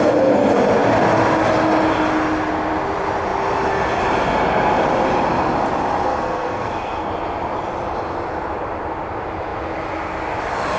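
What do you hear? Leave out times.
Airbus A320 jet engines running as the airliner rolls along the runway.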